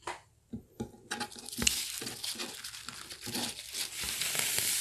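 Paper napkins crinkling and rustling as they are gathered and shifted under foil-cup egg tarts. There are a few light taps at first, then continuous crinkling that grows toward the end.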